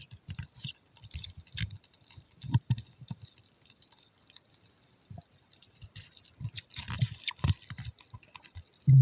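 Underwater sound picked up by a submerged camera: scattered faint clicks and crackles with a few soft low thuds, and a louder thud near the end.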